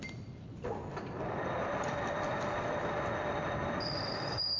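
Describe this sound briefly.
Manual metal lathe running, its cutting tool working a steel workpiece.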